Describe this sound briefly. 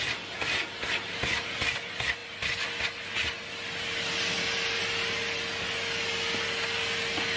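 Numatic Henry cylinder vacuum cleaner running with a steady motor hum and rushing suction.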